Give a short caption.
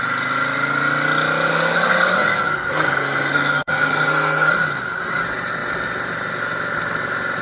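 Yamaha V Star 650's air-cooled V-twin engine pulling away.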